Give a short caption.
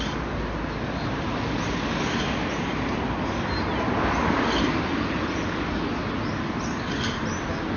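Street ambience.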